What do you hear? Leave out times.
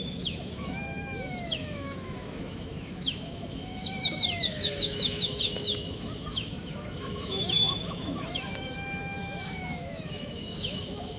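Birds calling.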